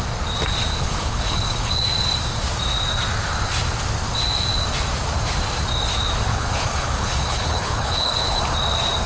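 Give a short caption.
Insect chirping.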